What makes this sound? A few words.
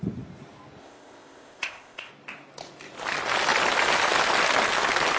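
audience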